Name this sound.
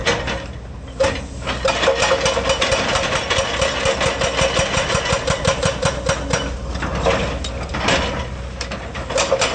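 hydraulic breaker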